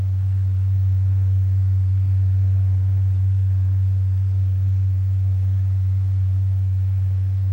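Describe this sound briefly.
Steady low pure tone exciting a stretched diaphragm strewn with lycopodium powder, setting the powder clumping and circulating.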